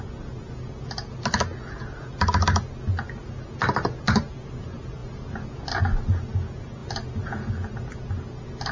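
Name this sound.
clicks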